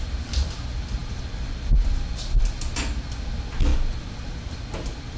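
A few dull knocks and bumps from things being handled and set down on a kitchen counter, the loudest about one and a half and three and a half seconds in, over a low steady rumble.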